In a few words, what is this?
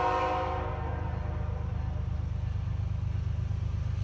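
train horn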